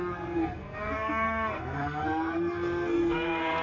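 Cattle mooing: several drawn-out, fairly high-pitched moos one after another, an odd-sounding call.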